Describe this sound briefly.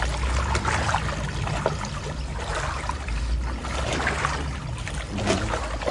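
Shallow stream trickling over stones, with scattered small splashes and clicks as fish are picked out of a wet cast net.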